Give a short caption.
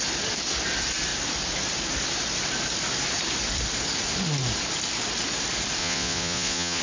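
Rain mixed with small hail pattering steadily on roof tiles and walls, with many sharp little ticks of hailstones striking.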